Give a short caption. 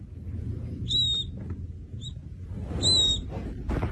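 Chick peeping.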